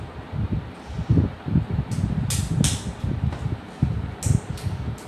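A toddler clapping his hands, two quick runs of three claps, about two seconds in and about four and a half seconds in. Low, dull thumps come and go underneath.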